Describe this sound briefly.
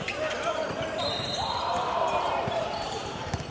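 Gym ambience: a basketball dribbled and bouncing on a hardwood court under indistinct crowd chatter, with echo from the large hall. A few short, high sneaker squeaks.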